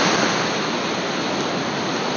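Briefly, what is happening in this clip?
Sea surf breaking on the beach below the cliff.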